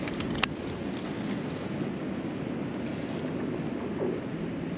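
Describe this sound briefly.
Steady wind noise over open ice.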